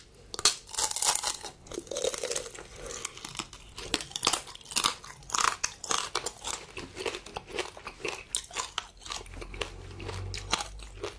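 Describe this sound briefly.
Tanghulu being bitten and chewed: the hard, glassy sugar coating on the fruit cracks and crunches in quick, irregular snaps, which go on almost without pause.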